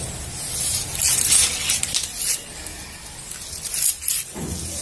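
Tailor's chalk scratching across blouse fabric in a few short strokes as marks are drawn, with the cloth rustling under the hands.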